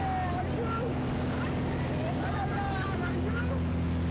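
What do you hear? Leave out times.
Steady, loud drone of a small high-wing propeller plane's engine and propeller, heard from inside the cabin during the climb. Voices call out and laugh now and then over the engine noise.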